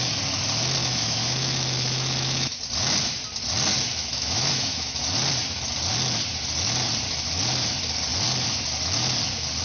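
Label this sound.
monster truck engine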